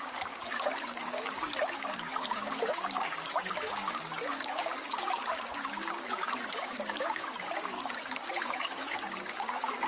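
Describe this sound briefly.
Running water trickling steadily, like a small stream, with no break or change.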